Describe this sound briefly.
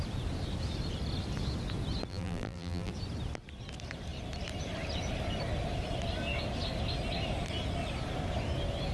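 Steady low rumble with small birds chirping throughout.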